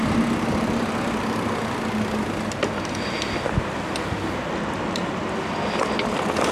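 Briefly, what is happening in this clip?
Road traffic with steady wind and rolling noise.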